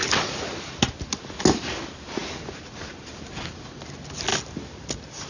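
Several short clicks and knocks as batteries go into the battery tube of a first-generation Apple Magic Keyboard, with the sharpest click about a second in.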